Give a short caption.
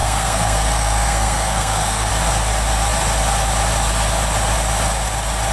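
Truck-mounted concrete pump's heavy diesel engine running steadily with a low, even hum.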